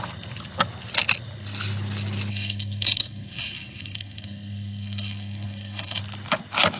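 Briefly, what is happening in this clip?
Food preparation on a wooden picnic table.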